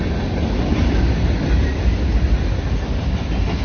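Freight train cars rolling past at close range: a steady low rumble of wheels on the rails.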